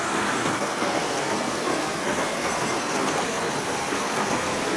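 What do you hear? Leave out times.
River water rushing steadily over rocky rapids.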